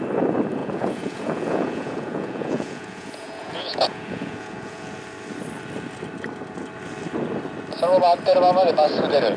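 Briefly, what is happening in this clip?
Paramotor engine idling steadily.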